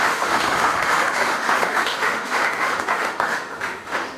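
A small group of people applauding with rapid, dense clapping that fades out near the end.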